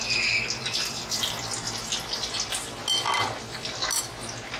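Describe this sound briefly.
Chicken pieces coated in egg white and cornflour sizzling as they deep-fry in hot oil in a steel kadhai, a steady crackling hiss.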